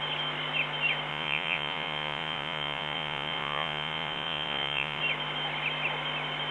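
Night-time bush ambience over a steady electrical hum: a continuous high whine, with groups of three or four short falling chirps about half a second in and again from about four and a half to five and a half seconds in.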